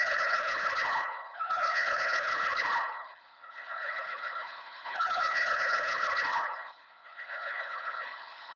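Horse whinnying: three loud neighs, each falling in pitch at its end, with quieter neighing between them.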